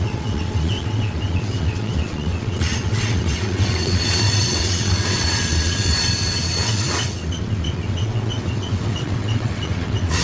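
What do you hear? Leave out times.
Covered hopper cars of a freight train rolling past close by: a steady low rumble of steel wheels on rail, with high-pitched wheel squeal coming and going in patches.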